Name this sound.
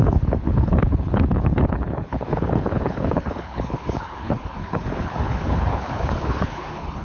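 street traffic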